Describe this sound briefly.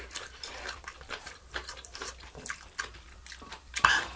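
People eating soup and side dishes: chewing, with scattered short clicks of utensils against bowls, over a steady low hum.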